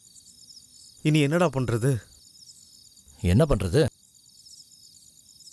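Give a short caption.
Crickets chirping steadily in an evenly repeating high-pitched pattern.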